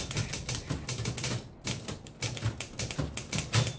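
Typewriter keys clacking in quick, irregular strokes, several a second.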